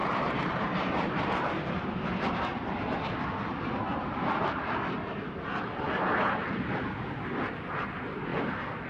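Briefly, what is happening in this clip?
MiG-21's R-11 turbojet running in a flyby, growing steadily louder.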